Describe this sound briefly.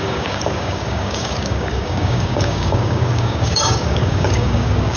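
Eating by hand from metal plates: fingers squishing and mixing rice on the plates, with scattered faint clicks and three sharper clinks against the metal.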